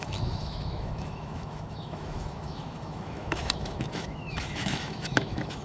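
Light clicks and taps from hands fitting a silicone plug and rubber washers onto the threaded steel bar of a bait pump plunger, most of them bunched in the second half, over low, steady background noise.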